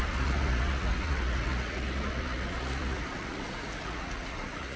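Street traffic: a motor vehicle's engine running close by with a low hum, loudest over the first three seconds and then fading as it moves off.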